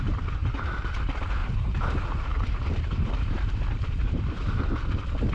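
Specialized Kenevo SL e-mountain bike descending a rough trail of loose gravel and sharp rocks: the tyres crunching and the bike rattling steadily over the rocks, with wind rumbling on the microphone.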